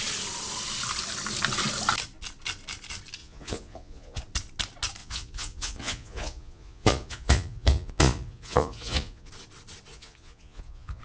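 Water running for about two seconds, then a cleaver scraping the scales off a whole fish on a wooden chopping board: quick rasping strokes, about three a second, with a few heavier knocks against the board near the middle.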